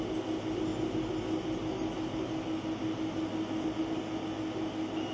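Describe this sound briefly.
A machine tracing a logo onto a wooden board, running with a steady hum.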